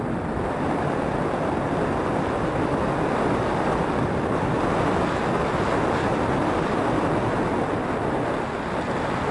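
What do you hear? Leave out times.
Wind rushing over the microphone of a paraglider's camera in flight: a loud, steady rush of airflow that swells and eases a little from time to time.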